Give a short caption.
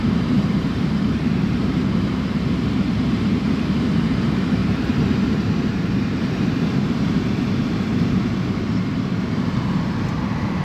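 Car driving at road speed, heard from inside the cabin: a steady rumble of engine and tyres on the road.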